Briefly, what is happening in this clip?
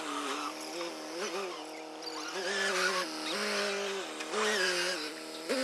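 Massey Ferguson 375 tractor's four-cylinder diesel engine working under load, its pitch rising and falling again and again as the tractor pushes and climbs over a pile of chopped green fodder with its front blade.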